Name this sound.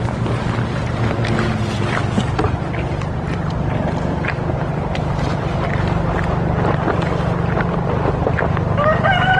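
rooster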